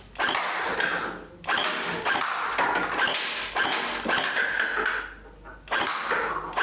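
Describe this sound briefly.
SKD M4 electric gel blaster firing in long rapid-fire bursts, its motor and gearbox cycling with a fast string of shots, while gel balls strike and scatter paper cups. The bursts are broken by about five short pauses.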